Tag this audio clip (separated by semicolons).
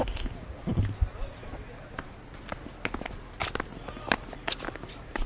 Complex; Humans; Walking